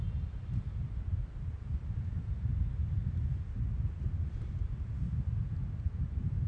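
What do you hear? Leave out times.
Steady low rumble of moving air buffeting the microphone, fluttering unevenly.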